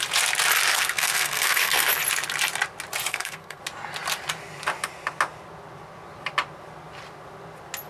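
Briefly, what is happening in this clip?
Small screwdrivers and hand tools being rummaged through and handled.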